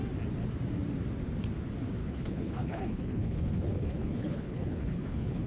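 Steady low rumble of beach wind and surf on the microphone, with faint distant voices and a few short, high, faint chirps or clicks.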